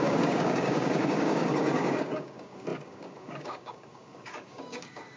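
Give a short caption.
Janome Continental M17 sewing and embroidery machine stitching out a line embroidery design: a few separate stitches as it starts.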